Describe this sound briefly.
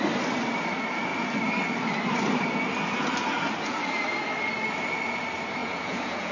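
Electric drive motor and gearbox of a 12-volt John Deere Gator HPX children's ride-on toy, whining as it drives.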